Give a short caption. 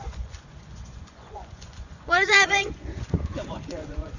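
Irregular thuds of feet and bodies moving on a trampoline mat as people grapple.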